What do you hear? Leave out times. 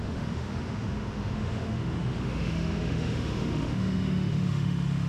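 Street traffic: motorcycle and tricycle engines running and passing by over a steady road rumble.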